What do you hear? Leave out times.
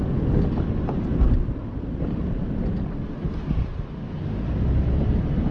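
2020 Toyota 4Runner TRD Off Road driving on a rough dirt trail: a steady low rumble of its V6 engine and tyres on dirt, with wind on the microphone and a few sharp knocks as it goes over the bumps.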